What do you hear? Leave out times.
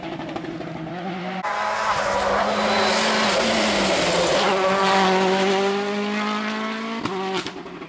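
Citroën DS3 WRC rally car's turbocharged four-cylinder engine at full test pace.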